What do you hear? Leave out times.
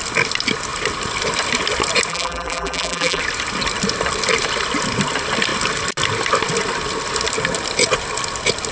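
Underwater ambience picked up by a submerged camera: a steady rushing water hiss dotted with frequent sharp clicks.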